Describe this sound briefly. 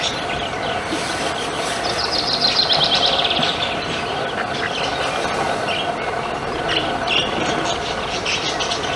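Waterbirds calling at a pond.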